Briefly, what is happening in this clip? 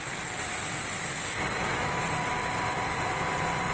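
CKE 18-inch, 185-watt exhaust fan running: a steady rush of air with a faint motor hum, its character shifting abruptly a few times.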